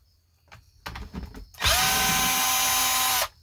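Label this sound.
cordless drill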